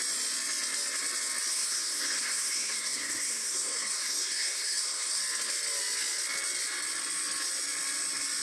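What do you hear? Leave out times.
A few light handling clicks.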